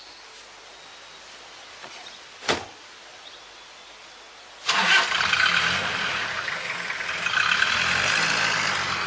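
A single sharp knock a little under two and a half seconds in, then a car engine starts suddenly about four and a half seconds in and keeps running loudly.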